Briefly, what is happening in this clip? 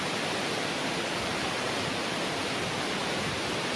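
Wide curtain waterfall pouring steadily into its plunge pool, a constant even rush of falling water.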